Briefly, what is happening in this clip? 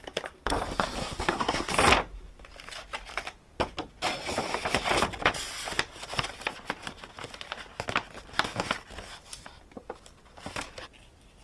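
White paper gift bags being handled and folded, the paper rustling and crinkling in irregular bursts.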